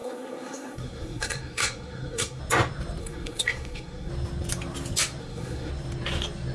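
Eggshell halves clicking and tapping against each other and the glass bowl as an egg's yolk is passed back and forth to separate it from the white: about eight sharp clicks, the loudest near three seconds in, over a low steady hum that starts about a second in.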